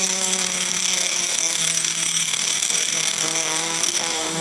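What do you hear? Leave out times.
DJI F330 quadcopter's brushless motors and propellers buzzing, heard from the camera mounted on the frame; the pitch wavers with the throttle.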